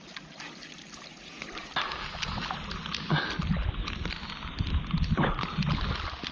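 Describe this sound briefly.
Shallow water splashing and sloshing as a seine net is dragged through a muddy mangrove channel, with irregular small splashes.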